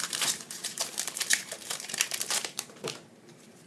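Foil wrapper of a trading card pack crinkling in quick rustles as it is handled and opened, dying away about three seconds in.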